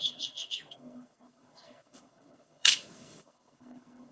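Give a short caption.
Medium flat paintbrush tapping acrylic paint onto a canvas.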